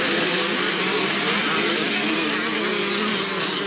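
A pack of off-road dirt bikes racing past at full throttle, many engines revving at once, their pitches wavering over one another.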